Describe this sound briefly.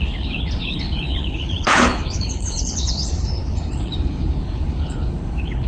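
A toy concrete mixer's drum turning, driven by its small electric motor.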